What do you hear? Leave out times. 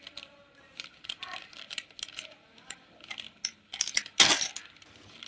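Plastic parts packet crinkling and rustling as it is handled, with light irregular clicks and clinks from metal pliers held in the same hand.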